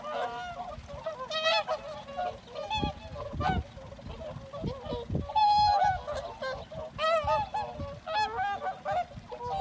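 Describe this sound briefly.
A flock of swans calling continuously, many overlapping honking calls. A few low thumps.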